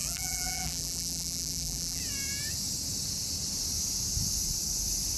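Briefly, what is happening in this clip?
Tabby cat meowing.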